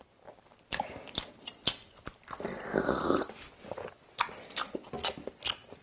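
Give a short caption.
Close-up biting and chewing of an Isaac Toast ham-and-cheese toast sandwich, with many small wet mouth clicks and a crunch of the toasted bread. A few louder, longer mouth sounds come at irregular moments.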